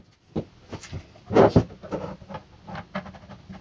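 Handling noise of wooden and metal parts on a workbench: scattered small clicks, taps and scrapes, with a louder knock about one and a half seconds in.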